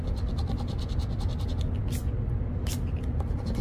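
A scratch-off lottery ticket being scraped with a small plastic scraper: rapid back-and-forth scratching strokes, with two louder single scrapes in the second half.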